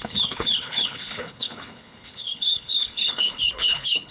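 Young turkeys peeping, many short high calls a second, with wings flapping and scuffling as they are grabbed by hand in their pen.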